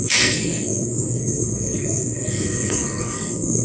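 Chalk on a blackboard: a sharp tap about a third of a second in as the chalk strikes the board, then faint scratchy chalk strokes and a smaller tap near three seconds. A steady high-pitched whine runs underneath.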